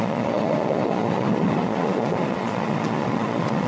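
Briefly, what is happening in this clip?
Interior running sound of an N700-series Shinkansen car.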